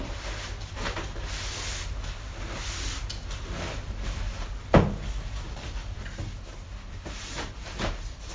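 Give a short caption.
Large cardboard soundbar box being handled and opened: cardboard flaps and packing rustling and scraping, with scattered knocks.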